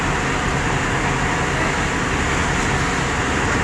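Heavy diesel engine of the paver-loading rig running steadily.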